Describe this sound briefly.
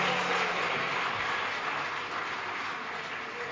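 Audience applauding after a choir performance, the clapping fading away steadily.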